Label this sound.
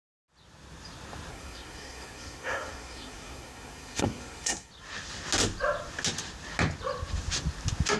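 knocking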